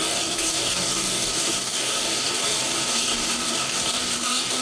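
QS 138 90H electric motor spinning under power, a steady whine with a lower hum that drifts slightly in pitch.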